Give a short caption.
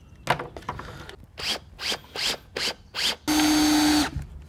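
Cordless drill/driver driving screws: a few clicks.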